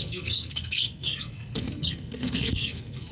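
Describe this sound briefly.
Budgerigars chattering: a dense run of quick, high chirps that goes on throughout, over a low steady rumble.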